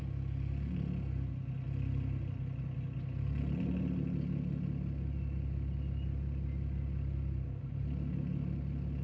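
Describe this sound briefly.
Straight-piped 2011 Infiniti M37x's 3.7-litre V6, with catless downpipes and the muffler and resonator deleted, running with a low steady exhaust note.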